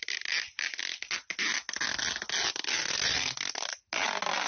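Loud rustling and rubbing close to the microphone, cut by many brief gaps, with a low rumble between about two and three and a half seconds in.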